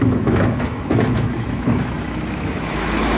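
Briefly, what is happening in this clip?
Garbage truck: several sharp metallic clanks.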